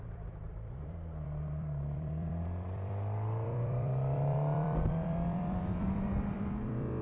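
Suzuki GSX-R600's inline-four engine pulling away from low speed, its revs climbing in a long steady rise. There is one sharp click about four and a half seconds in. Near the end the pitch drops and starts climbing again.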